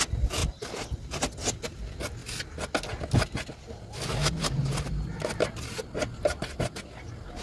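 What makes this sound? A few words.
spatula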